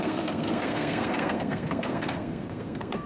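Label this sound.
charcoal drawing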